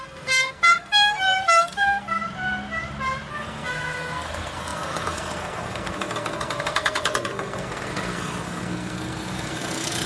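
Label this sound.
motor scooter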